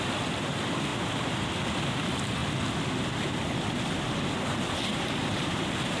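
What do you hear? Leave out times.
Steady rushing of a fast-flowing, muddy river, an even water noise with no pauses.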